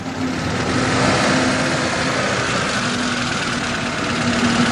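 Engine of a VAZ Zhiguli (Lada) sedan running steadily as the car makes slow manoeuvres. It gets louder about half a second in, then holds level.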